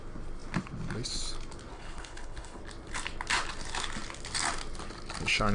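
A stack of 2017-18 Upper Deck Series 1 hockey cards being flipped through one by one by hand: a run of short snaps, slides and rustles of card stock.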